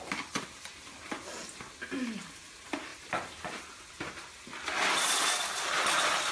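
A cardboard box of dry penne pasta being handled and opened, with small taps and rustles. About four and a half seconds in, the penne is poured into a glass measuring cup: a sudden, dense, steady rattle of hard pasta pouring onto glass.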